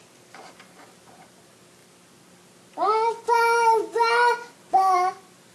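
Toddler singing about four drawn-out, steady-pitched notes without clear words, starting about halfway through after a near-silent pause.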